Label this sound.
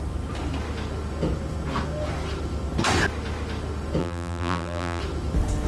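door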